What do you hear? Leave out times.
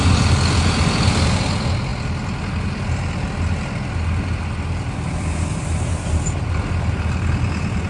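Steady low engine and road rumble of a minibus motorhome driving along a highway, heard from inside the cab.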